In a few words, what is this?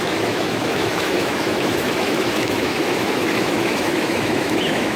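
river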